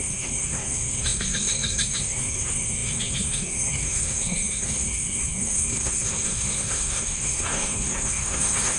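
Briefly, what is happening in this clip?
Night chorus of crickets and other insects: a steady high-pitched trill over a lower steady buzz.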